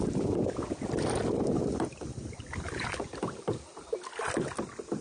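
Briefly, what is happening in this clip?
Kayak paddle strokes dipping and splashing, with water lapping at the hull and wind buffeting the microphone.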